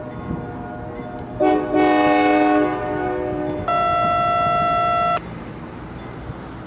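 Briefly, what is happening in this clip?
The air horn of CSX road slug 2245 sounding three blasts for a grade crossing: long, short, long.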